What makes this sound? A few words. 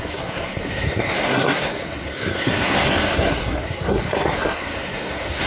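waves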